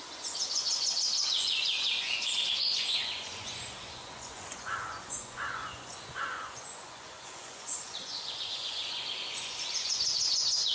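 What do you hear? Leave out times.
Animal call.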